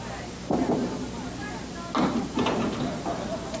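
A candlepin bowling ball striking the pins gives two sharp wooden knocks, about a second in and about two seconds in. The hit is light and takes down only a pin or so.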